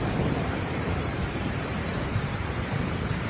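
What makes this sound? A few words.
floodwater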